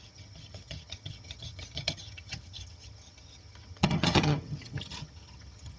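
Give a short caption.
A largemouth bass being cleaned by hand on a plastic cutting board in a stainless steel sink: scattered knocks, scrapes and wet handling noises as it is cut and its head is torn off to draw out the guts.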